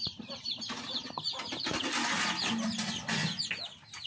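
Chickens clucking and peeping, with quick high chirps repeating throughout. A short rustling hiss comes a little over one and a half seconds in.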